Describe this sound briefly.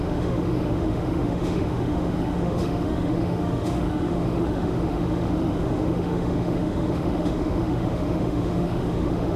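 Cabin noise inside a Boeing 737-800 on approach: the steady rush of airflow and the low drone of its CFM56-7B turbofan engines.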